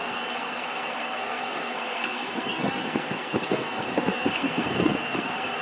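A 2017 Kool King 5,000 BTU window air conditioner running steadily, a rush of blown air with a faint steady whine. It is cooling well, blowing air at about 43 to 48 degrees.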